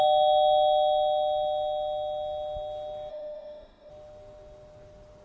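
Doorbell chime ringing a two-note ding-dong, a higher note then a lower one about half a second later, both ringing on and slowly fading over several seconds.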